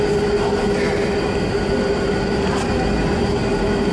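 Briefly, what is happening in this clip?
Steady room hum with a constant drone, like an air conditioner or fan running.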